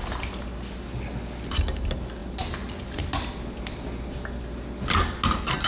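Soft, scattered clicks and taps of raw chicken pieces being dropped and pressed by hand through a stainless steel canning funnel into a glass mason jar, with a louder cluster of clatter about four and a half seconds in.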